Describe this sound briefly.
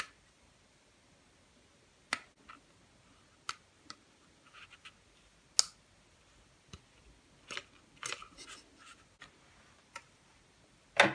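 Hard plastic clicks, taps and light knocks as the parts of a toy quadcopter are handled and snapped together: propellers, prop guards and battery. The clicks come singly and in short clusters with pauses between.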